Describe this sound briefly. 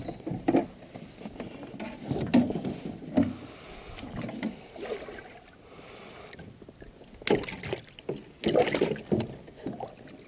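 Irregular knocks, clicks and rustles in a canoe as fishing gear and a plastic box are handled, with the odd bump against the hull.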